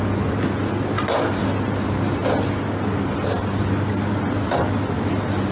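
Plastic mustard squeeze bottle being handled and squeezed over a glass bowl: a few short clicks and knocks, the loudest about a second in, over a steady low hum.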